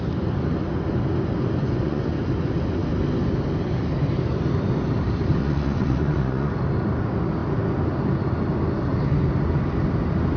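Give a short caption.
Steady low rumble of a car driving on a wet motorway, heard inside the cabin.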